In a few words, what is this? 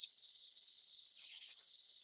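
insects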